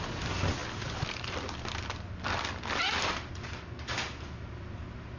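Cardboard packaging rustling and scraping as an aluminium oil cooler is slid out of its box and handled, with a sharp knock just before half a second in and short rustles around two and a half and three and a half seconds in.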